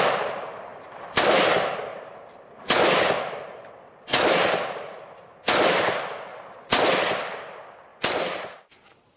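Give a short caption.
AK-47 rifle in 7.62×39 fired in slow semi-automatic.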